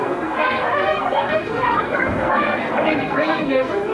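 Several people talking at once: overlapping, indistinct chatter with no single voice clear.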